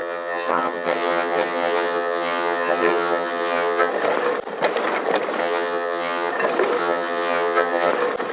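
Bicycle riding over a bumpy grass track: steady rolling noise and a hum from the tyres and drivetrain, with many irregular clicks and rattles from the bike jolting over the ruts.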